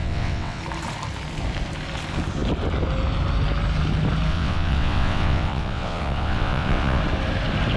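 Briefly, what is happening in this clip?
Diesel engine of a MAN coach bus running as the bus drives slowly past across gravel, a low rumble that grows louder as it draws near.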